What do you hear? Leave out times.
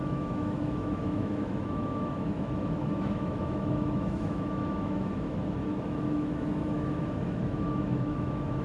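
Caterpillar diesel engine of a Roman 19.410 truck running steadily at an even speed, with a constant hum.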